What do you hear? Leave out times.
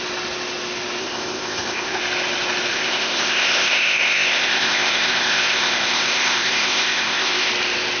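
N-scale model train running on the layout track: a steady whirr of small motors and wheels with a constant hum underneath.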